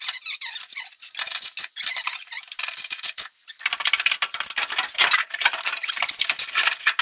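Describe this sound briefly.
Metal clinking, scraping and squeaking as bolts, brackets and the welded steel frame of a rock-and-roll bed seat are handled and set in place on the bus floor: a busy run of sharp clicks and rubs.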